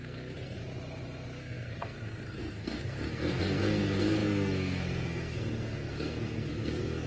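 Motorcycle engine running while riding on a muddy dirt track. It revs up about three seconds in, then eases back to a steadier note.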